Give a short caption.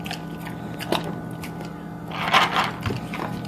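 Boxer puppy eating dry food from a bowl: irregular crunches and clicks of chewing.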